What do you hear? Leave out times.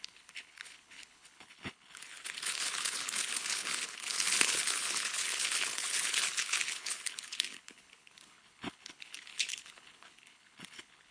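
Clear plastic bag crinkling and rustling in three spells as small plastic parts are handled and unwrapped from it, with a few sharp clicks between.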